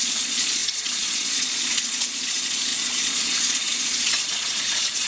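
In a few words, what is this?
water tap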